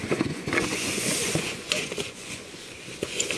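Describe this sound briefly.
Nylon backpack and stuff sacks rustling and scraping as camping gear is pulled out by hand and set down, in irregular bursts.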